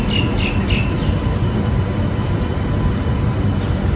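Steady low rumble of an electric passenger train approaching the platform. A run of short high chirps, about three a second, stops about a second in.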